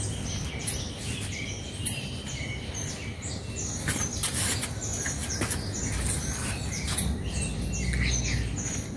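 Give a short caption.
Small birds chirping over and over in the background, faint.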